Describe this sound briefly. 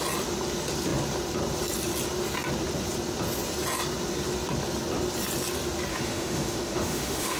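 A metal ladle stirring thick cranberry sauce at a hard boil in a stainless steel stockpot.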